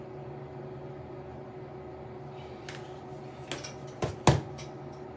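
Steady low hum, with a few light clicks and a sharp knock about four seconds in as makeup things are handled and set down.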